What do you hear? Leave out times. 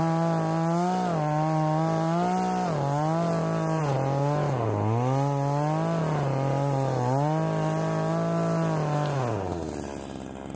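Ryobi 14-inch chainsaw running fast and cutting into a bush stump at ground level, its pitch wavering up and down with the load.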